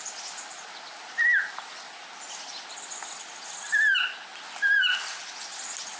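A bird calling three times with short, falling notes: one about a second in, then two close together about three and a half seconds in, over a faint steady hiss.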